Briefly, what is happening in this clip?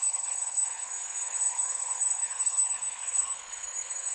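Hydraulic pump and electric motors of a radio-controlled skid-steer loader model whining steadily, the pitch wavering and dipping at several points as the forks lift a crate and the machine drives.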